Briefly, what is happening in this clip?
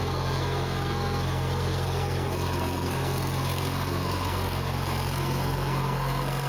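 Garden tractor engine running steadily.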